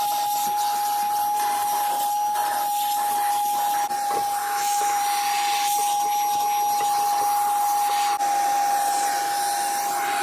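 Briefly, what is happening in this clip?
Vacuum cleaner running steadily, a constant whine over a hiss, its crevice nozzle sucking grit out of the felt-lined drawers of a metal tool box. Scattered rubs and clicks come from the nozzle scraping the felt and knocking the drawer.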